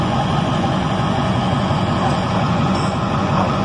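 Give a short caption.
Tow truck's engine idling steadily, an even low drone with no change in pitch.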